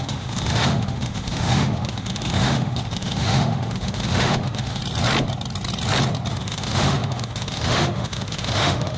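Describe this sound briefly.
Twin supercharged V8 engines of a drag car running.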